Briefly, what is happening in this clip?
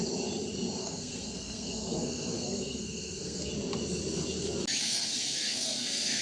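Outdoor ambience in three cuts.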